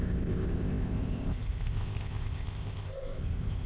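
Alpine A110's 1.8-litre turbocharged four-cylinder engine idling steadily, its note changing about one and a half seconds in and then holding even.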